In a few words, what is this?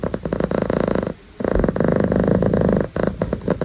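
cat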